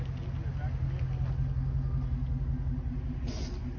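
A car engine running at a low, steady idle, with a short hiss about three and a half seconds in.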